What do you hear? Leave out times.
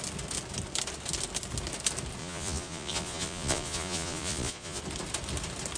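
Heavy rain mixed with small hail hitting a vehicle's roof and windshield, heard from inside the cab as a dense, steady stream of small hits.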